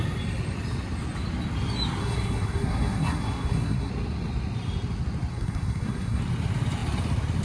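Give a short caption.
Road traffic: cars and motorbikes passing on a busy street, a steady loud rumble.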